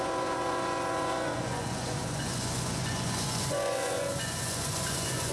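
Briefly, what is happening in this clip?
Union Pacific GE ES44AC (C45ACCTE) locomotive's multi-chime air horn sounding two long blasts, a short one and a final long one, the standard grade-crossing signal, over the rumble of the approaching diesel locomotives. After the last blast the locomotives pass and the steel wheels of double-stack intermodal well cars roll by steadily.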